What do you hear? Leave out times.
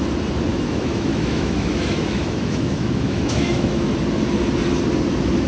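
Eurotunnel shuttle train running through the Channel Tunnel, heard from inside a wagon: a steady low rumble with a held hum and occasional faint clicks.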